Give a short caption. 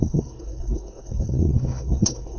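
A steady high-pitched buzzing chirr, with scattered clicks and knocks as a circuit board and soldering iron are handled on a workbench.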